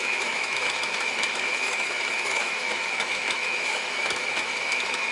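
Electric hand mixer running steadily at a constant speed, its beaters working through soft butter and shortening in a glass bowl; a steady whine.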